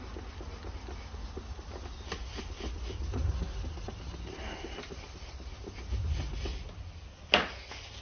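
Hand wet sanding with 1500-grit paper on a small block, rubbing back and forth over a painted wing mirror cover to flatten dried solvent touch-up paint filled into deep scratches: a soft, scratchy rubbing. A single sharp click comes near the end.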